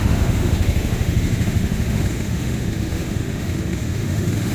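An engine running at idle: a steady low rumble.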